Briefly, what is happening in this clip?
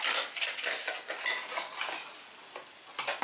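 Small packaging opened by hand, with rustling and light clinks as a candle in a small tin is taken out.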